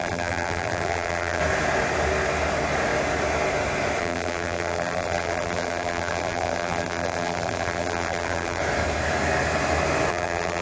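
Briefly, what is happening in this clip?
Multirotor drone (the FlyByCopters X8 Renegade) hovering, its motors and propellers giving a steady buzzing whir that shifts slightly in pitch as it holds and adjusts its position.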